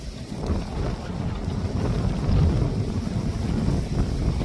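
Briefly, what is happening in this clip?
Wind blowing across the microphone: a low, uneven rumble that swells and eases.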